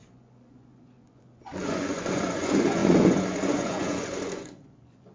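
Sewing machine stitching a seam through layered fabric. It starts about one and a half seconds in, runs for about three seconds, grows louder in the middle, then eases off and stops.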